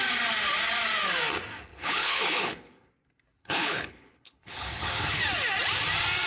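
Corded electric drill boring through a minivan's carpeted sheet-metal floor, run in several bursts with short pauses. The motor's pitch dips and climbs as the bit bites and frees.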